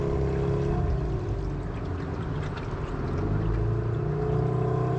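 Small aluminium boat's outboard motor running at low speed, its pitch dropping about a second in and rising again near four seconds as the throttle is eased and opened.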